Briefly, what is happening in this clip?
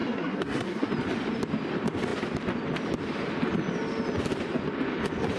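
New Year's Eve fireworks: a dense, continuous run of bangs and crackles from rockets and bursting shells, with no pause.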